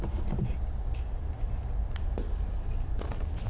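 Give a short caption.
Reformed gym chalk being crushed and crumbled by hand: a steady low rumble with a few sharp cracks.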